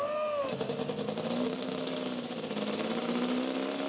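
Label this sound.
diesel pickup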